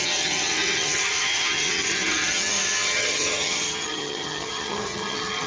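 Angled diamond blade of a tile mitre-cutting machine wet-cutting a large-format tile slab at 45 degrees, a harsh grinding hiss over the steady hum of the blade motor. The high hiss eases about three and a half seconds in while the motor keeps running.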